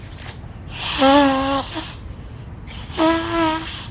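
Hand whistle blown into cupped hands: two steady breathy notes, each just under a second, about two seconds apart, the second a little higher in pitch.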